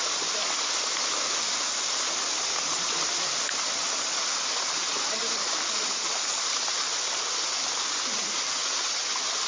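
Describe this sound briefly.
Shallow mountain river flowing over a stony bed: a steady rush of water.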